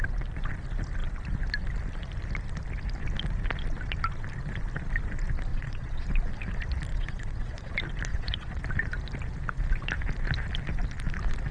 Voverynė, Lithuania, inside the streamlet
Underwater microphone in the streamlet